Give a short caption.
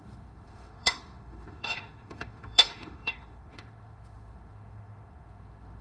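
Scattered sharp metallic clicks and clinks of metal parts being handled at a motorcycle's rear brake caliper while its pistons are pushed back. Two of the clinks ring briefly.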